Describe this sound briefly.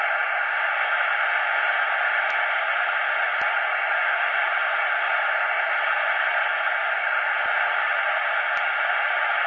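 Television static.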